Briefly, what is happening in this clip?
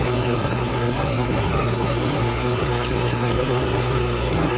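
Drill press motor running steadily while a large twist bit drills into metal, a constant hum with no change in speed.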